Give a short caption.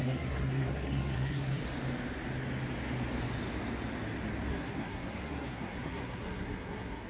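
Street traffic and city trams running on street-level tracks.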